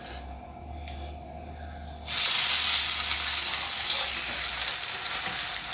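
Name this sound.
frying pan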